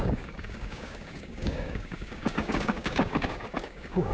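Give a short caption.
Canyon Torque mountain bike riding fast down a rough dirt trail: tyres rumbling and crunching over dirt, roots and stones, with frequent sharp knocks and rattles from the frame, chain and suspension.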